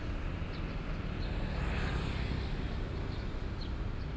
Plaza in front of the station, Traffic Sound, Birds singing
Kaohsiung City, Taiwan